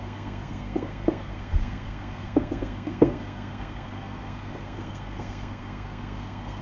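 Marker pen tapping against a whiteboard while dots and short dashes are drawn: about six short knocks between a half and three seconds in, over a steady low room hum.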